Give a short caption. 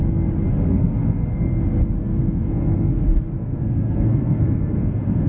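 Boeing 747-400's General Electric CF6 turbofans at takeoff power, heard inside the upper-deck cabin: a loud, steady engine noise with several droning tones.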